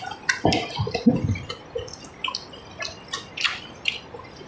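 Irregular wet clicks and lip smacks of people eating rice and fried fish with their hands, about a dozen short sharp sounds, the loudest about a second in.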